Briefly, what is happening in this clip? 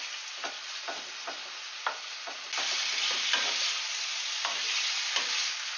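Chicken breast pieces and sweet potato frying in olive oil in a frying pan, stirred with a wooden spatula: sizzling with many small scraping clicks.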